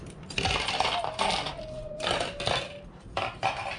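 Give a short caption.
Metal spoons and forks clinking and clattering onto ceramic plates as a table is laid, in several quick bursts, with a plate ringing briefly under the first ones.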